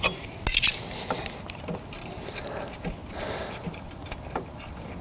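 Steel spanners clinking against the mower's front-roller stub shaft and stud as they are set on and worked, with one sharp clink about half a second in and a few faint ticks after.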